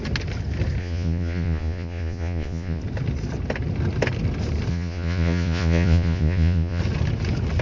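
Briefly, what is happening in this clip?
Car driving slowly over a rough, unpaved dirt road, heard from inside the car: a steady low rumble with frequent scattered clicks and knocks.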